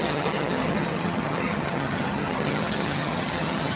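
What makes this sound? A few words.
city ambience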